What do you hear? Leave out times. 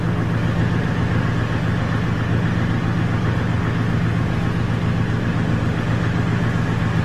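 A steady mechanical hum, like a motor running, holding one constant pitch with several tones and no change in level.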